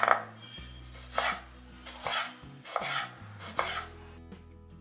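Chef's knife slicing through a tomato on a wooden cutting board, the blade knocking the board about five times at uneven intervals, stopping a little after four seconds in.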